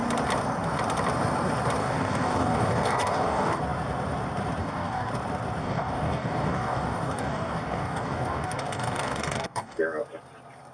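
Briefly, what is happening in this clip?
Steady road and engine noise heard from inside a moving police patrol car.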